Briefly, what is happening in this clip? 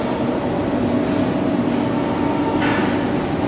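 Heavy industrial machinery running: a steady hum and a high whine.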